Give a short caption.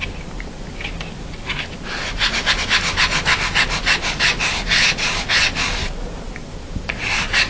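Sandpaper rubbing quickly back and forth across the edges of a tightly squeezed stack of wooden model-rocket fins. A few light scrapes come first.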